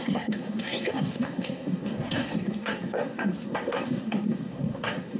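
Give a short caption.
Tomato stew frying in oil in a covered pot, bubbling and spitting with irregular pops and crackles.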